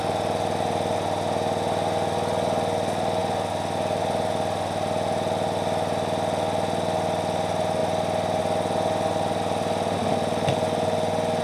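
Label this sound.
lawn mower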